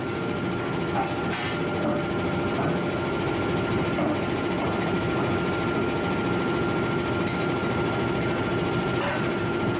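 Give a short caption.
Forging machinery running steadily: a constant mechanical drone with a steady high whine over it. A few light metallic clinks sound now and then.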